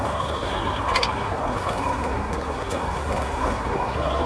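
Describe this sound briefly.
Young female canaries in a cage giving short, scattered chirps, with light clicks and wing flutters as they hop between perches.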